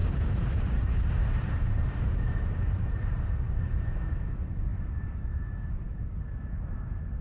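Jet aircraft noise: a steady rumble with a faint high whine, slowly fading away.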